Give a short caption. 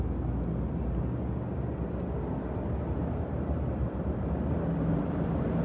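City street ambience.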